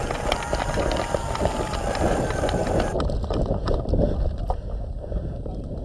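Wind buffeting the microphone of a body-worn camera while the wearer moves on foot. Scattered footfalls and small knocks from gear run through it.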